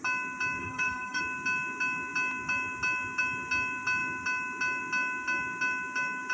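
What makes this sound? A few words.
crossing bell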